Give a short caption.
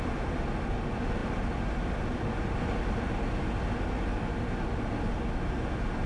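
Steady road noise of a car driving at speed.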